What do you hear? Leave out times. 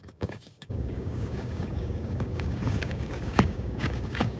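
Handling noise of a slim card wallet being worked in and out of a jeans pocket.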